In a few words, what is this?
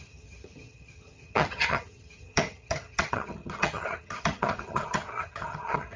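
spoon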